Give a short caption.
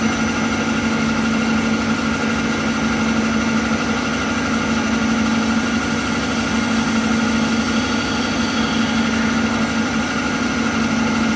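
CNC milling machine spindle running steadily, turning a brass workpiece as a lathe would, with a steady hum and whine.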